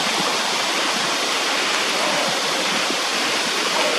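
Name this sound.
wind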